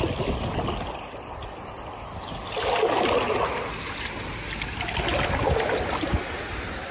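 Kayak paddle strokes: the blades dip and pull through calm river water, swishing and dripping about every two seconds from about two and a half seconds in.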